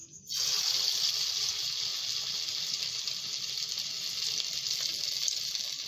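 Hot oil in a kadai sizzling as a raw-banana-and-egg ball is dropped in to deep-fry: a loud, steady hiss that starts suddenly about half a second in. It swells louder near the end as a second ball goes into the oil.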